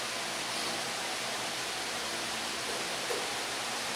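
Steady background hiss of the room and recording, with one faint short sound a little past three seconds in.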